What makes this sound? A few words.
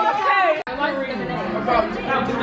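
chatter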